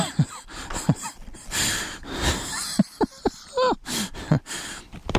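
A man's strained grunts, gasps and heavy breaths as he struggles to hold up a motorcycle that nearly topped over when its side stand dug into the ground, with a few sharp knocks among them.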